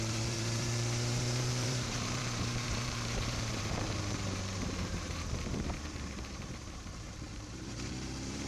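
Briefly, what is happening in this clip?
Sport motorcycle engine heard from on board.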